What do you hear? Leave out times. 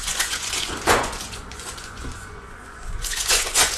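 Trading card pack wrappers being torn open and crinkled by hand, pack after pack.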